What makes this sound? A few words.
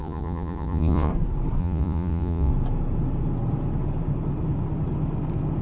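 truck engine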